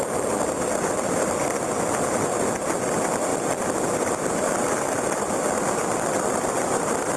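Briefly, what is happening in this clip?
Onboard sound of a soapbox cart coasting fast downhill: a steady, loud rushing roar of its wheels on rough asphalt mixed with wind, with no engine.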